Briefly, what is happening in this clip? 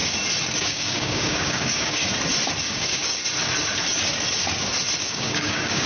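Automatic metal broom-handle assembly machine running: a dense, continuous clatter and rapid clicking of steel tubes on the conveyors and working stations, over steady machine noise.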